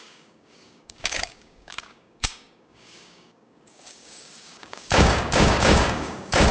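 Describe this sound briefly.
Gunfire: a couple of single shots.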